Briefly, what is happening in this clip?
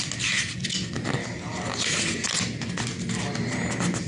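Glossy paper inserts and a booklet being handled and leafed through: irregular crisp rustles and snaps of paper, some sharper than others.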